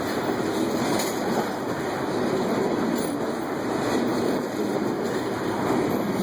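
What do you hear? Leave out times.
Freight train of covered hopper cars rolling past: a steady noise of wheels running on the rails.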